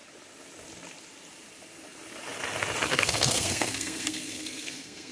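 Mountain bike passing close at race speed on a loose dirt trail: tyre noise with a rapid clatter of clicks swells, peaks about two and a half seconds in, and fades away.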